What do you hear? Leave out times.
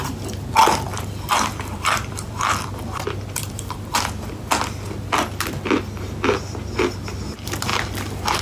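Close-up chewing of a mouthful of dry cornstarch chunks.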